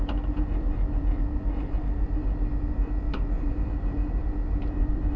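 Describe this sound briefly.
Sharp metallic clicks of a refrigerant gauge hose being fitted to the service valve of a York 1hp R22 air conditioner, to check the gas pressure on a unit suspected of leaking.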